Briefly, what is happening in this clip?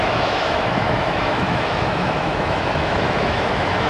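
Airbus A321 airliner's two jet engines running as it taxis.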